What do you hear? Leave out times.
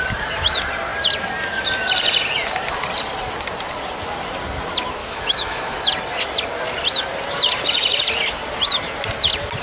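Birds calling outdoors: many short, high, quick chirps repeating throughout, with a couple of brief buzzy trills, over a steady faint background hiss.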